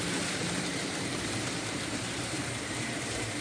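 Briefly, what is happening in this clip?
Märklin H0 model trains running on a layout: a steady whir of small electric motors and metal wheels rolling over the track.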